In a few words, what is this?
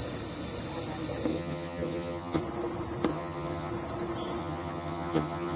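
insect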